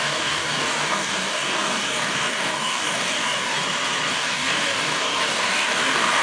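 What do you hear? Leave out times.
Model railway trains running on the track.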